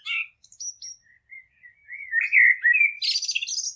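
Small bird chirping and singing: a few short chirps, then a louder warbling phrase from about two seconds in that ends in a quick run of higher notes.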